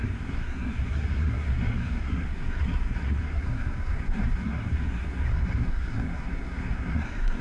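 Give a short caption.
Motorcycle running at a steady riding speed on a gravel road, a steady low rumble mixed with wind noise on the microphone.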